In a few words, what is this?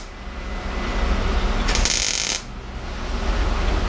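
welder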